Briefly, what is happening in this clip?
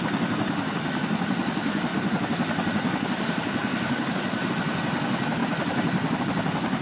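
CH-47 Chinook helicopter running on the ground.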